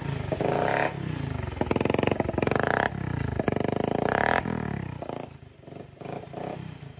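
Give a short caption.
Bajaj Platina's single-cylinder four-stroke engine running just after being started, revved up several times and dropping back to a rough idle in between. It is misfiring a little, which the owner puts down to water in the fuel tank.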